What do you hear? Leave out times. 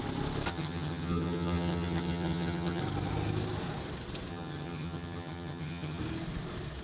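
UAZ off-roader's engine revving up and down under load as it drives through creek water and deep mud, with muddy water churning and splashing. Several sharp knocks stand out.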